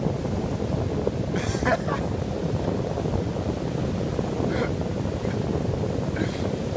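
Wind buffeting the microphone in a steady low rush, over waves breaking on a beach.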